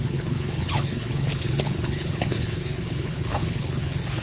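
A motor engine running steadily with a low hum, and a few short, high chirps that sweep downward at about one, two, two and a half and almost three and a half seconds in.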